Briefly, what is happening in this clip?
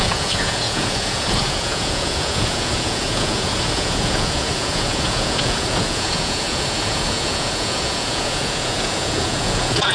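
Canadian National diesel-electric locomotives passing close by, engines running loudly with a steady low drone.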